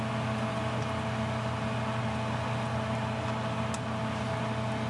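Kitchen range-hood exhaust fan running over a gas stove: a steady machine hum with a hiss, unchanging throughout, with one faint click about three and a half seconds in.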